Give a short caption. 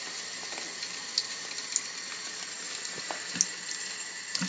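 Water running steadily into a sink.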